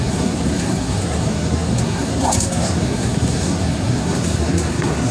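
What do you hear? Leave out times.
Metrolink commuter train moving through the station: a steady low rumble with a few sharp metallic clicks.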